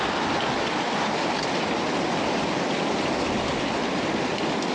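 Steady rushing wash of surf breaking on the shore, with a few faint ticks over it.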